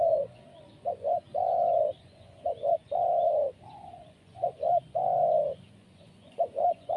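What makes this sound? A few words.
dove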